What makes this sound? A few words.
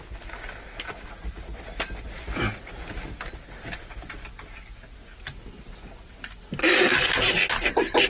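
rifle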